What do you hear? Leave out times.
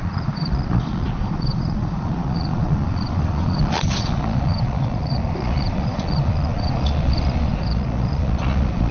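Crickets chirping steadily in a regular rhythm, with wind rumbling on the microphone.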